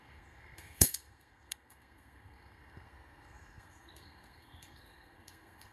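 A single sharp shot from an airsoft rifle about a second in, followed by a few small clicks, with faint birdsong in the background.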